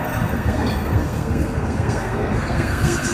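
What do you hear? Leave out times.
Street traffic: a steady low rumble of vehicle engines, with a truck driving past close by.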